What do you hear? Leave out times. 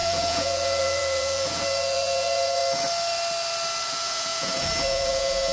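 Trim-router spindle of a small desktop CNC router running with a steady high whine while the machine runs its job.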